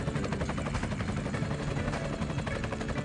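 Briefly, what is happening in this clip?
Helicopter rotor blades chopping in a fast, even beat as the helicopter hovers low and settles toward the pad.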